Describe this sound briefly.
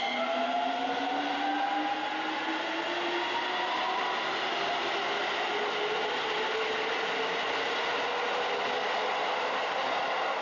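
Keisei 3000 series electric train pulling away, its Toyo IGBT-VVVF inverter whining.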